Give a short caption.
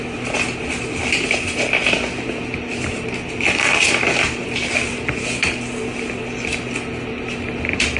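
Canvas liner of a wheeled laundry hamper rustling and its metal frame clinking as the fabric is tugged down over the top rim and snapped into place, with scattered sharp clicks and knocks.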